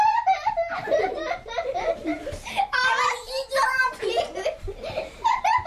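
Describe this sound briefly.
Children laughing and giggling loudly, high-pitched, with bits of child chatter mixed in and no pause.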